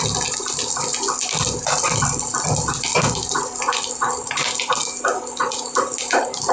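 Fish roe and liver pieces sizzling in hot oil in a stainless steel frying pan, with many irregular crackles and pops.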